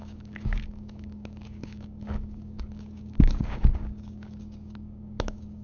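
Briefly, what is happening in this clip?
Hands squeezing and crushing yellow reformed chalk blocks in a bowl of loose powder: irregular soft crackling and crumbling.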